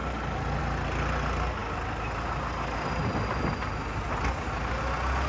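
Ford cattle truck's diesel engine idling steadily.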